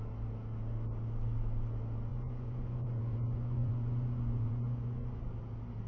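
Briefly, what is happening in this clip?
Car engine and tyre noise heard from inside the cabin while driving at steady speed: a continuous low drone.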